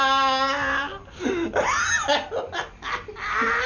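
Several men laughing hard together, in uneven bursts, with one long held laugh near the start.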